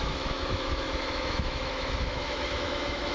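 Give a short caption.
Diesel engine of an M142 HIMARS launcher truck running as the truck drives off a cargo plane's ramp and across the tarmac.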